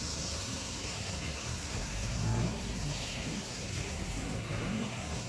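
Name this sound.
vehicle engine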